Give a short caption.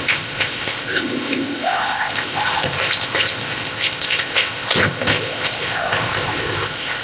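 Whole fish sizzling on an electric grill pan.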